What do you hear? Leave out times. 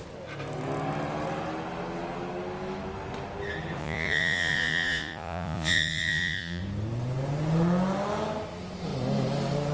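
Street cars accelerating hard down a drag strip in pairs, engines revving and climbing in pitch through several gear changes. Short high-pitched squeals come in several times.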